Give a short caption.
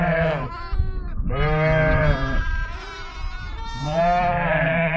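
A herd of sheep and goats bleating: one call after another, some overlapping, several animals calling at different pitches.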